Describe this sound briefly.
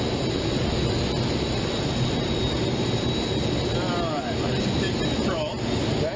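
Steady rush of air streaming past a sailplane's canopy in gliding flight, loud and even inside the cockpit.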